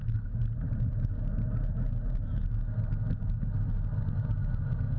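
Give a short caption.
Steady rumble of wheels rolling at speed on a dirt road, with wind on the microphone, as a dog-drawn rig is pulled along.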